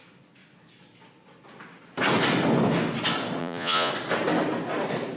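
A Belgian Malinois scrambling up the inside of an empty above-ground pool's vinyl wall: starting suddenly about two seconds in, a loud scraping and rattling of the wall and frame with several thuds, for about three seconds, easing off near the end.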